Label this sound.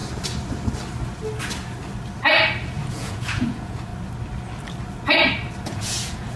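shout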